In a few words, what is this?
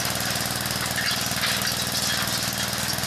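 engine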